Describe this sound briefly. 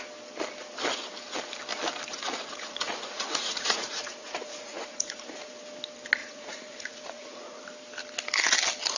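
Close-miked chewing and crunching of tortilla chips.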